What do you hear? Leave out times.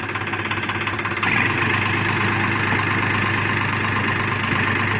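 New Holland 4710 4WD tractor's three-cylinder diesel engine running steadily under load while it pulls a rotavator through the soil.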